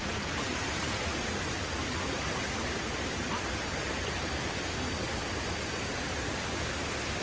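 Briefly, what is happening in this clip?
Steady rushing of floodwater with a low rumble as a vehicle drives slowly along a flooded road.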